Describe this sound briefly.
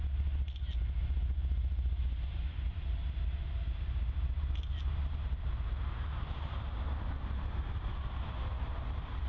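A Norfolk Southern diesel freight locomotive passing at close range.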